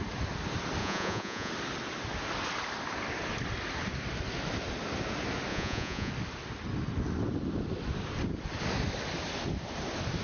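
Small lake waves washing in over sand and pebbles at the water's edge, a steady rushing surf, with wind buffeting the microphone.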